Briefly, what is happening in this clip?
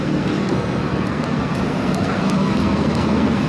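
Steady road traffic noise from cars running along a city street, a continuous low engine hum.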